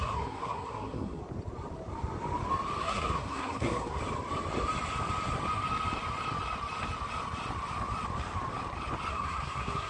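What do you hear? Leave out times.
Zamyad pickup truck driving through deep mud, its engine running with a steady high whine over a dense rumble.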